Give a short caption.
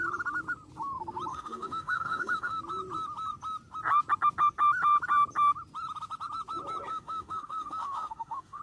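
Zebra doves (perkutut) cooing: rapid staccato runs of cooing notes that overlap almost without a break.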